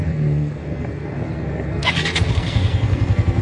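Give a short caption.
Suzuki Raider underbone motorcycle's engine running.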